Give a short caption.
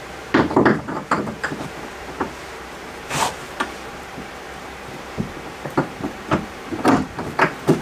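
Plastic drain and overflow pipe parts knocking and clattering against a bathtub as the drain kit is fitted by hand: irregular handling knocks and taps.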